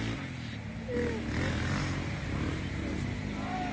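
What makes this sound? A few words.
ATV engine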